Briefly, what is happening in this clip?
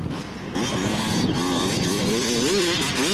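Dirt bike engine revving hard as the rider comes up close and passes, the pitch rising and falling with the throttle.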